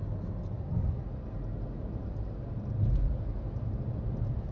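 Steady low road and tyre rumble inside the cabin of a Chevy Volt cruising at about 50 mph on battery power, with no engine running.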